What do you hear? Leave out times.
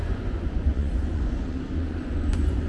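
Steady low rumble of city street ambience.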